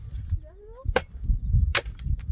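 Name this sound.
shovel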